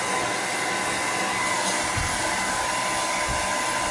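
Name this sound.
hair dryer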